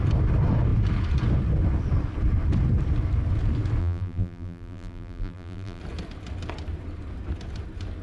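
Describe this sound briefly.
Wind rumbling on the microphone while riding a bicycle, with tyre noise and rattling from the loaded touring bike over rough tarmac and cobblestones.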